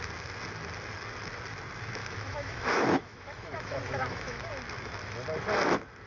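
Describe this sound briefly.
Car interior driving through heavy rain: a steady wash of rain, tyre and engine noise.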